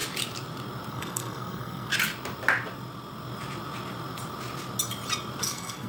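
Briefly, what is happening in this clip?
Kitchen utensils and cookware clattering: irregular knocks and scrapes on a metal colander pot and a ceramic mixing bowl while potatoes are mashed and mixed.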